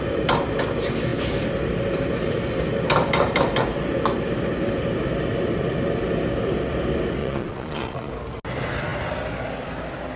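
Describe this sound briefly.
Steel ladle stirring and scraping food in a steel wok.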